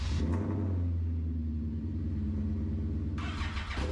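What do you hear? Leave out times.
Motor vehicle engines running and revving, in separate cuts.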